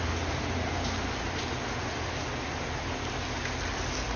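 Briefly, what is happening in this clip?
Risotto with freshly added broth sizzling steadily in a pan while a spatula stirs the rice.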